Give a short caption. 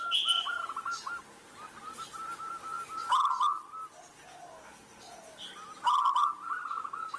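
Zebra dove (perkutut) singing its rolling coo: a quick run of short cooing notes ending in a louder note.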